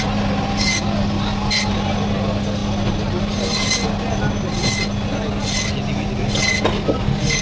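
Knife blade scraping along a snakehead fish in short rasping strokes, about one a second, over a steady low hum.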